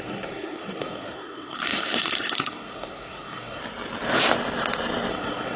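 Paper rustling as a printed user manual is handled: a crinkly rustle lasting nearly a second about two seconds in, then a shorter, sharper rustle and a light tap around four and a half seconds in.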